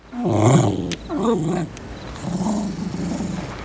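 A small dog, a Jack Russell terrier, growling in three bouts, the first the loudest and the last a longer, softer grumble.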